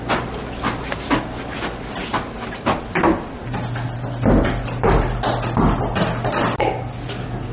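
Footsteps walking at about two steps a second, faint at first and becoming louder and heavier about halfway through.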